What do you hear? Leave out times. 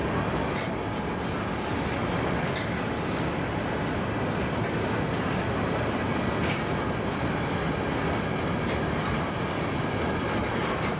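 Empty covered hopper cars of a sand train rolling past: a steady rumble and clatter of steel wheels on rail, with clickety-clack at the rail joints and frequent sharp metallic clicks.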